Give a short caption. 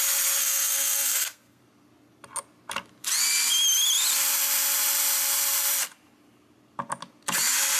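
Cordless drill-driver backing out the steel neck-plate screws of a Telecaster-style guitar.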